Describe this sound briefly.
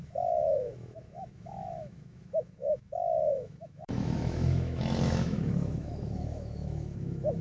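Spotted dove cooing over and over, each phrase a short run of falling notes.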